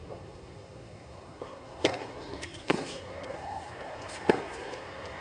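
Tennis ball struck by rackets during a rally: four sharp hits, about one to one and a half seconds apart, over a hushed crowd.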